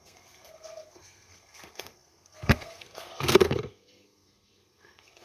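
Handling noise from the plant's soil root ball and black plastic nursery bag: a sharp knock just under two and a half seconds in, then a longer rustling thump about half a second later. A dove coos faintly in the background.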